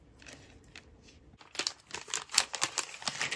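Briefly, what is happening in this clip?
Thin clear plastic wrapping being torn and crinkled by hand while miniature toy food boxes are unwrapped.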